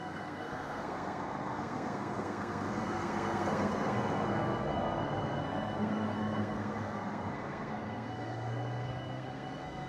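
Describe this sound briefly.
Dutch level-crossing warning bells ringing steadily as the crossing closes and the barriers lower.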